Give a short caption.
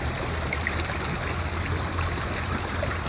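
Water flowing in an irrigation channel, a steady rush and gurgle that does not change.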